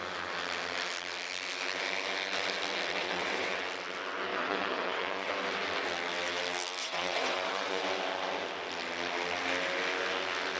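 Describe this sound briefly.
A pack of Honda NSF250R 250cc single-cylinder four-stroke race motorcycles running at high revs as they pass, engine pitch rising and falling through gear changes and corners.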